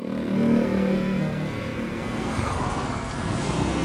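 A motor vehicle's engine running close by, loudest in the first second or two, then fading into a steady street hum.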